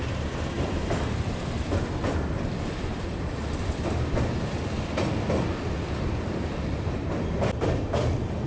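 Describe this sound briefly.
Amrapali Express passenger train running over a river bridge: a steady heavy rumble of wheels on rails.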